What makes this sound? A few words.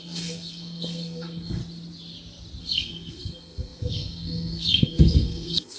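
bird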